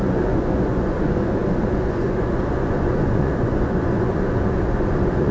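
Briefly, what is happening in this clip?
Steady road and tyre noise with engine hum inside a car's cabin at expressway speed.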